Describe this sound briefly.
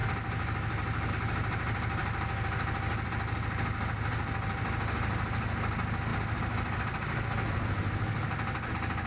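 Engine of a motorised wooden river boat running steadily while the boat is underway, a loud, even low drone.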